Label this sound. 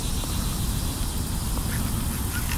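animal call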